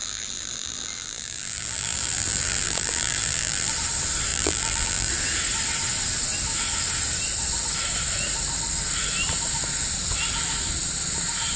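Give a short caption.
A tropical insect chorus.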